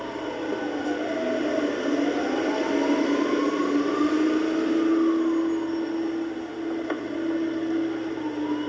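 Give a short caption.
Recorded traffic noise played for sound conditioning.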